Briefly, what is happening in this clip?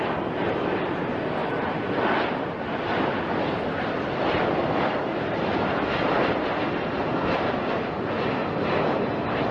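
Cathay Dragon Airbus A330-300's twin Rolls-Royce Trent 700 turbofans at climb power as the jet passes close overhead after takeoff.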